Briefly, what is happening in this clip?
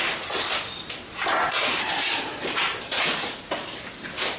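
Scattered workshop handling sounds: a series of separate short scrapes and knocks.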